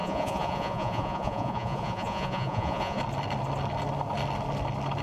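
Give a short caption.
A 1.6-litre Opel Astra G rally car's four-cylinder engine heard from inside the cabin.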